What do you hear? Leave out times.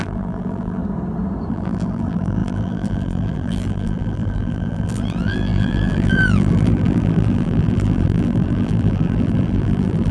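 Airbus A320 takeoff roll heard inside the cabin.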